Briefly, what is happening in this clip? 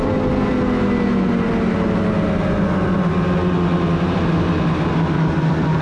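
Snowmobile engine running under way.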